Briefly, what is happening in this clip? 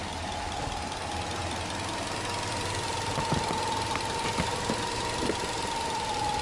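Subaru Legacy 2.0GT spec B's turbocharged EJ20 flat-four idling steadily.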